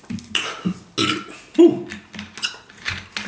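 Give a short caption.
A man burping after a big meal: several short throaty burps.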